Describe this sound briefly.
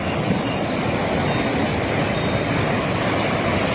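Surf breaking and washing up a sandy beach.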